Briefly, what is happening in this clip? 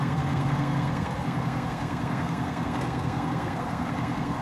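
1984 Western Star dump truck's diesel engine running steadily, its engine speed shifting up and down a few times.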